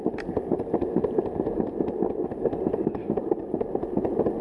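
Longboard wheels rolling fast over a concrete sidewalk: a steady rumble with frequent sharp clicks.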